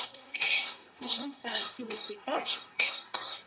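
Metal spoon scraping and knocking against the inside of a steel kadai in repeated strokes, roughly two a second, some with a short squeal. The fried tempering is being scraped out of the pan into the chutney.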